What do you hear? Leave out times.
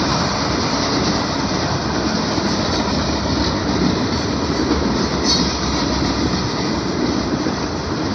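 Freight train of enclosed autorack cars rolling past.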